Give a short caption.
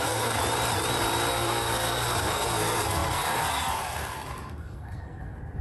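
Electric power tool cutting brush.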